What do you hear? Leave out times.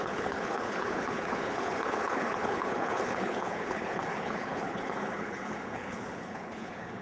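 A grand piano's final chord dies away.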